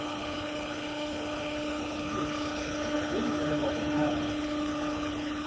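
Vertical hydraulic cloth baler's electric motor and hydraulic pump running with a steady hum while the press plate comes down to compress a load of used clothes.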